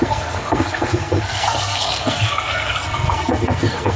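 Marinated chicken simmering in a pan in the water it has released: a steady bubbling sizzle. Near the end comes a quick run of clicks from a spatula stirring the pan.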